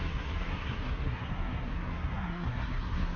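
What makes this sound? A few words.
fountain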